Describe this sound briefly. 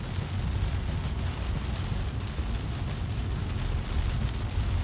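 Heavy rain falling on a car's windshield and body, heard from inside the cabin while driving, over a steady low rumble of the car moving on a wet road.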